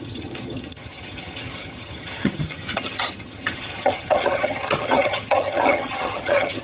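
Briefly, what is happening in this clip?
A wooden spoon stirring thick dark syrup in a metal pail.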